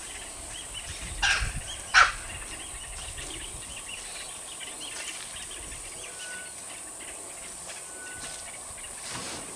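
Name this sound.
ambience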